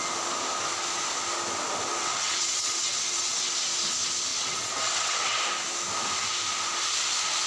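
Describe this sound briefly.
Pet grooming blow dryer running with a steady, even hiss of rushing air.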